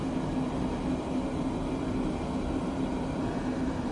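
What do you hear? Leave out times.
Homemade propane forge burner running steadily at full flame: a constant rush of gas and fire with a low hum underneath.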